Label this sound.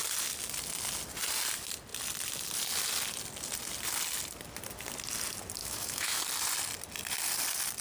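footsteps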